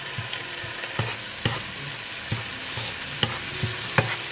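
Spice mix of tomato, chili and onion sizzling in oil in a nonstick frying pan while it is stir-fried. A steady hiss, with light knocks of a wooden spatula against the pan every half second or so.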